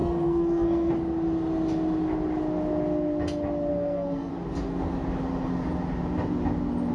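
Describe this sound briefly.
Hokuetsu Express electric train heard from inside, braking into a station.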